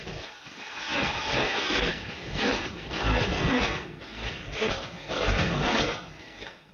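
Close rustling and rubbing noise that swells and fades in uneven surges, about one or two a second, with low thumps under some of them.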